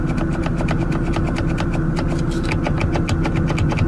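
Steady low hum of an idling engine heard from inside a Mercedes-Benz CLS 350 cabin, with a regular sharp ticking of about three to four clicks a second over it.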